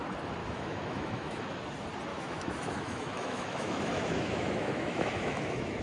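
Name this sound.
surf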